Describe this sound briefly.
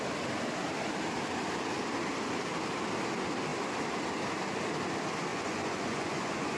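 Steady rush of a fast-flowing river running over stones and rapids.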